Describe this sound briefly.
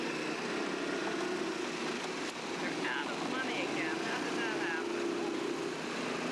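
Steady low drone of a moving vehicle.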